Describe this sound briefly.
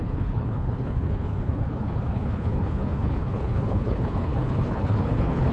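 Passenger train hauled by an EP09 electric locomotive passing at speed.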